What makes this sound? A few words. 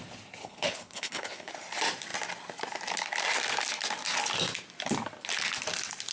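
foil wrapper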